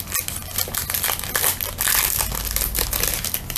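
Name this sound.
card wrapper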